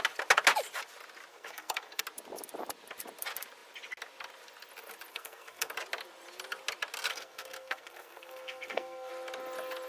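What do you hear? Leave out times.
Irregular clicks and scrapes of a hand screwdriver working at old, rusted square-head screws in a camper shell window frame, which are nearly stripped.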